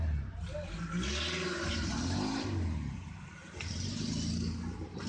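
A small off-road 4x4's engine revs up and down repeatedly as the vehicle pushes through a muddy, rocky stream bed.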